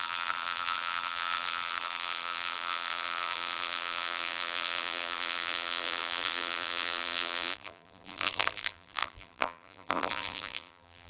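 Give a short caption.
Water pouring from a pipe into a large aluminium pot.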